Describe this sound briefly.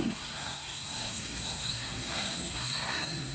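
Electric 700-size RC helicopter (Compass 7HV) spooling up: the motor and gear whine climbs steadily in pitch as the rotor comes up to speed, with a growing rotor whoosh.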